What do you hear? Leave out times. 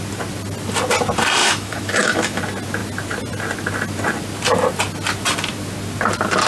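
Irregular light clicks and scrapes of small metal parts being handled as a reed valve and rubber intake manifold are fitted to a two-stroke scooter engine and their screws started by hand.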